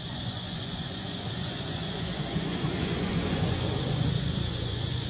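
A passing motor engine's low hum swells and then fades over a steady high drone of insects.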